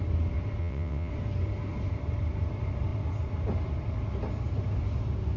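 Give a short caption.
Hyundai Rotem K-Train electric multiple unit heard from inside the carriage while running.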